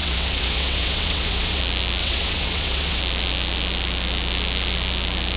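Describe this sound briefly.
Steady hiss with a constant low electrical hum underneath, unchanging throughout: the noise floor of a transfer of a silent film, with no sound from the scene itself.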